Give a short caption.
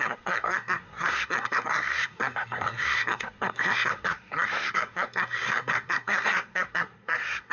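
Several white domestic ducks quacking in rapid runs of short calls, often overlapping.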